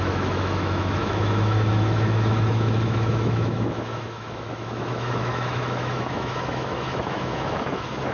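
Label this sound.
outboard motor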